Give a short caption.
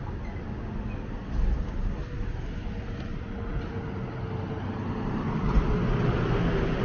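Street traffic: a steady low rumble of passing cars.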